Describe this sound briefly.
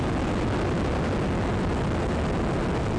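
Yamaha R6's inline-four engine running at freeway speed under loud wind rush on the rider's camera microphone.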